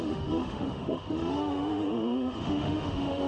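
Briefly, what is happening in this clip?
Off-road motorcycle engine heard close up from on the bike, revving up and down without pause as the rider accelerates and backs off over rough ground.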